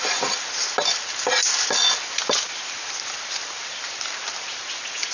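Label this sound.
pestle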